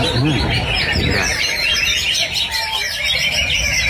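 Cucak ijo (green leafbirds) singing in competition: a dense, unbroken stream of quick, high chirps and twittering trills.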